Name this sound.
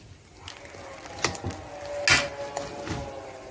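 spoon and bowl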